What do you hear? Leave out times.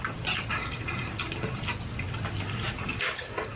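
Eating sounds: a fork and chopsticks clinking and scraping against a metal baking tray and bowl, with several sharp clicks, and short wet slurps of noodles between them.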